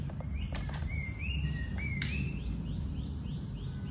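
A bird calling: a couple of rising whistled notes, then a quick run of short rising notes, over a low steady hum. A sharp click sounds about two seconds in.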